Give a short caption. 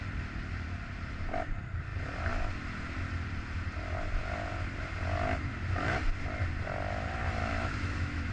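Yamaha YZ450F four-stroke dirt bike engine revving up and down under throttle, with clatter and knocks from the bike over rough trail.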